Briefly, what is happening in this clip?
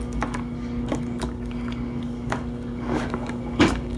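Slime being kneaded and squeezed by hand in a plastic bowl: irregular sticky clicks and small pops, a few sharper ones standing out, over a steady low hum.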